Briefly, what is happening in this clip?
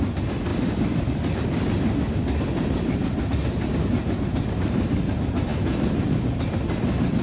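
Covered hopper cars of a long freight train rolling past close by: a steady, loud rumble of steel wheels on rail with clacking from the wheels over the track.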